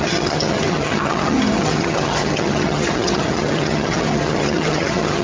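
Pit bull chewing a raw whole fish: irregular wet crunching and smacking clicks, over a steady low hum.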